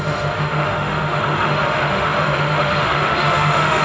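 Electric motor and drive of an EFE Rail OO gauge Class 143 model train running on a rolling road: a steady whirring hum that swells just as power is applied, then holds even. The motor runs quietly for a model.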